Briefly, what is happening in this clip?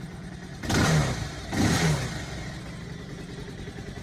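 Kawasaki (Bajaj) Rouser 220 single-cylinder motorcycle engine idling through an aftermarket slip-on silencer.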